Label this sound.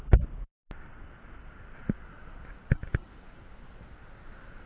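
river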